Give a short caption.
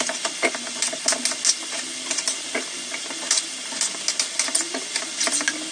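Scattered clicks and knocks as ingredients are dropped into a blender jar and it is handled.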